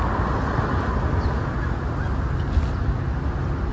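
Road traffic noise at an intersection: a steady wash of car and tyre noise with low rumble, a car passing in the first second.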